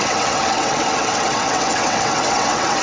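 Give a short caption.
Farm tractor engine running steadily under load, driving a rotary water-channel digger that churns through paddy mud and water.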